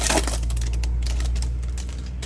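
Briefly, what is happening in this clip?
Cardboard box flap torn open and a stack of Topps Chrome trading cards slid out.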